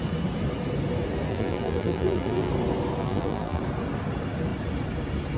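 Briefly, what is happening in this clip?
Avanti West Coast Class 390 Pendolino electric train passing along the platform: a steady noise of wheels and running gear on the rails, with a faint hum.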